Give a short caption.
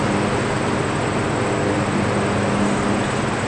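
General Electric W-26 window box fan coasting down after being switched off.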